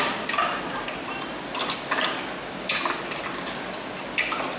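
Thick chocolate popsicle mix pouring from a stainless steel bowl into a popsicle machine's mold, with a few light knocks scattered through.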